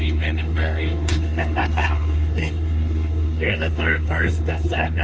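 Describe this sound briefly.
Diesel engine of a mid-size Kobelco excavator running steadily under load, heard from inside the cab.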